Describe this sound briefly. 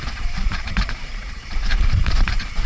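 Mountain bike descending a dirt forest trail: wind buffeting the microphone and tyres rolling over rough ground, with sharp rattles and knocks from the bike over bumps several times.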